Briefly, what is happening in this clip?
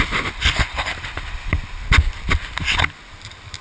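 Knocks, clicks and scrapes picked up by a helmet-mounted camera's microphone as the wearer moves about.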